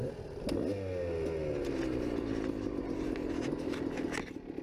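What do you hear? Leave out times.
1997 Kawasaki KDX220's two-stroke single-cylinder engine revving up and down under way on a dirt trail, with many knocks and rattles from the bike.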